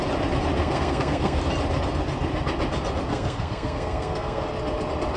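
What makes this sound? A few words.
passenger train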